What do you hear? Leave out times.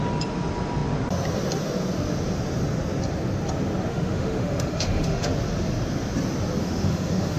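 Steady low rumbling noise of a busy hall.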